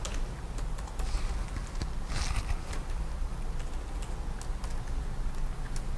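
Typing on a computer keyboard: irregular keystroke clicks at a steady pace, over a steady low hum.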